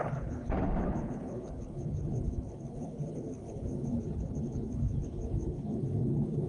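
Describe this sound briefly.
Distant airstrike explosion.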